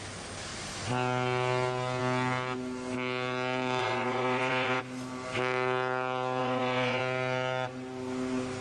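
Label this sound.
ship horn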